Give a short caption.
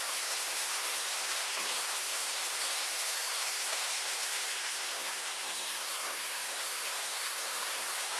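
A small waterfall and stream splashing steadily over rocks.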